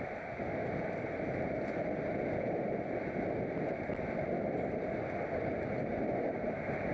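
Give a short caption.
Steady wind rush and buffeting on a helmet-mounted camera's microphone while riding a road bike at racing speed.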